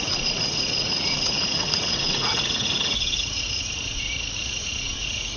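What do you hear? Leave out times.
Night insects chirping steadily.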